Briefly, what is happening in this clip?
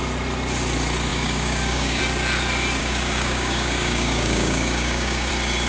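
Wood-Mizer LX25 portable band sawmill running steadily, its engine under throttle and the band blade turning as the saw head is pushed toward the log.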